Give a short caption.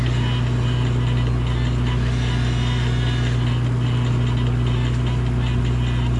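A fishing boat's engine running steadily, a constant low drone. Fainter higher tones sit above it.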